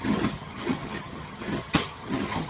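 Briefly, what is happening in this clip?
A monkey's hands and fingers rubbing, scratching and tapping on a rubber balloon in irregular bursts, with three sharp knocks standing out.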